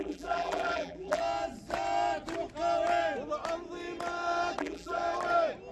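A group of men chanting together in Arabic in short, rhythmic phrases, about one a second.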